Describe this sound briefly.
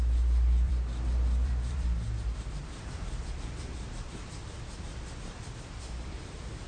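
A stainless-steel massage plate rubbing and scraping along the bare skin of the shin and calf in repeated strokes.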